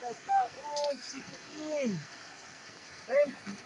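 A man's voice in a few short wordless exclamations, over the steady rush of a shallow, fast-flowing mountain river.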